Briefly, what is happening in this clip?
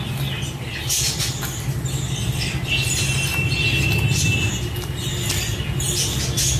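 Close-up chewing and lip-smacking while eating roti with chicken curry by hand: a run of small wet mouth clicks over a steady low hum.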